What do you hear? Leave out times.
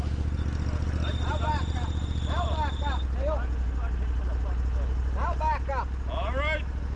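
An eight-wheeled amphibious ATV's engine running steadily at idle, a low drone throughout, just after being started.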